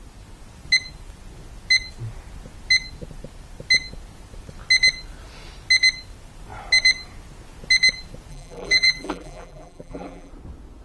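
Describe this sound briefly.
Alarm clock beeping.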